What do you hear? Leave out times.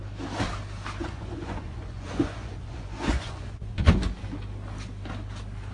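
Someone getting dressed to go out.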